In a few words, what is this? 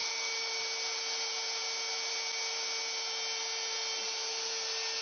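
CNC router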